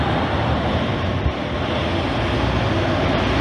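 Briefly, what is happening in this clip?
Aerial ladder fire truck's diesel engine running as the truck moves.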